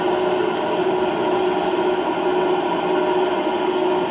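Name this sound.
milling machine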